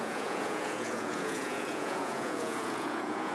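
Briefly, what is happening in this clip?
A field of Outlaw Super Late Model race cars circling the oval, their V8 engines running loud and steady as one blended roar of several engines.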